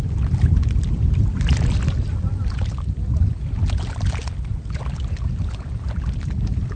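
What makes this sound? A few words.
canoe paddle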